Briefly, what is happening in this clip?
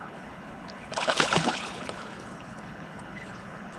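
Water splashing and sloshing as a hooked steelhead thrashes at the surface beside a kayak.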